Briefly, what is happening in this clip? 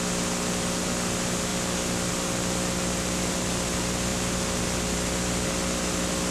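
Steady electrical mains hum under an even hiss, unchanging, with no crowd, ball or whistle sounds above it.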